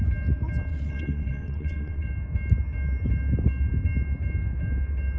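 Railroad grade-crossing warning bell ringing with rapid, even strikes, over a steady low rumble.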